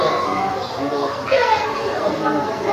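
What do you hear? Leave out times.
Children's voices chattering, several at once, with no clear words.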